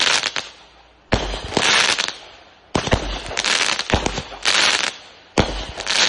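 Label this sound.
fireworks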